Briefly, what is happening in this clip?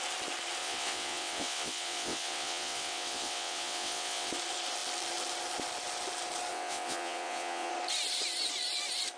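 MIG welding arc running with a steady crackling hiss as weld passes are laid along steel plate seams.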